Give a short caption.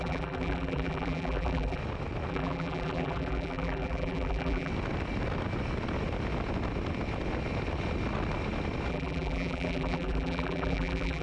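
Dual-sport motorcycle running steadily in fourth gear at about 50 to 80 km/h on a gravel road, mixed with heavy wind noise on the microphone. A thin, steady high whine sits above it.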